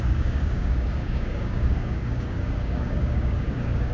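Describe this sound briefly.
City street ambience: steady traffic noise from cars on the adjacent street, with people's voices in the background.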